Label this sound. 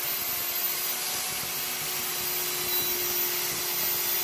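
miter saw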